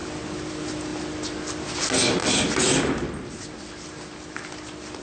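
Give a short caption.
Boxing gloves landing a one-two-three combination on a heavy punching bag.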